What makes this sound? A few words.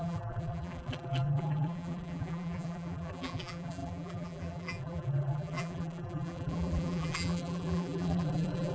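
starter motor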